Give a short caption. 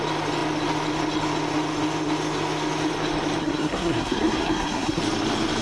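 Atlas metal lathe running steadily, a parting tool cutting off an inch-long piece of brass tube held in the spinning chuck.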